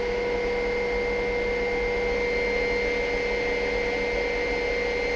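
Helicopter in flight, heard from inside the cabin: a steady drone with several constant whining tones that do not change.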